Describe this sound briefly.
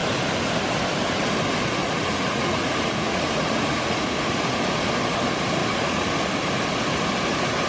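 Wide cascading waterfall, white water pouring over broad rock ledges, rushing loud and steady.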